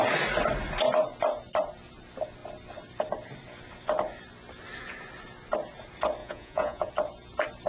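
Chess pieces being set down and knocked against a board in quick play: a string of sharp, irregular clacks, bunched at the start and coming fast again over the last few seconds.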